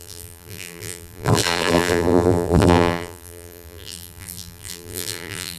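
A silicone spatula scraping against a metal pan, with a sharper knock about three seconds in, then faint soft ticks as the topping is spread.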